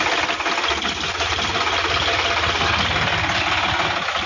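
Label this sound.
tractor engine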